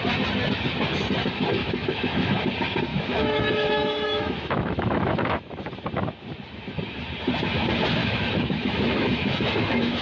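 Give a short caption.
Diesel-hauled express train running at speed, heard from an open coach door: steady rush of wheels and wind with frequent sharp wheel knocks. Late on.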